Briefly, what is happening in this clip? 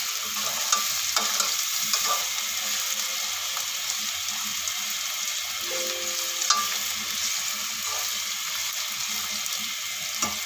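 Sliced onions sizzling steadily in hot ghee in an aluminium pot while they soften, with occasional clicks and scrapes of a metal slotted spoon stirring against the pot.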